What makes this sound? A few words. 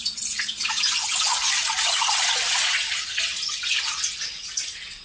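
pouring water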